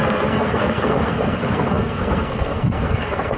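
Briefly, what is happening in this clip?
Jeep Gladiator pickup driving on a dirt and gravel track: engine running under the steady crunch of tyres on gravel, with scattered small pops of stones.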